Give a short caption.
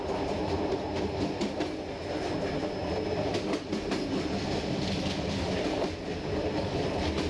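Passenger train carriage running along the track: a steady rumble of wheels on rail with frequent clicks and knocks over rail joints.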